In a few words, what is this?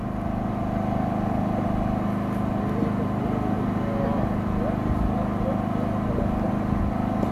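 crane engine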